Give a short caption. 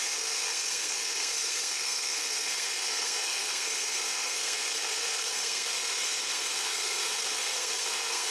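Plasma cutter cutting through a steel wheel rim: a loud, steady hiss of the arc and air.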